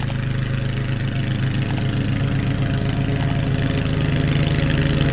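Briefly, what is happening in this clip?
Toro TimeMaster walk-behind lawn mower engine running steadily at mowing speed while cutting grass low.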